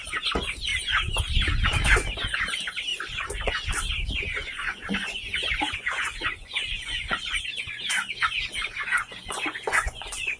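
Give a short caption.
A large flock of young native chickens clucking and peeping over one another without a break, the clamour of a hungry flock waiting to be fed.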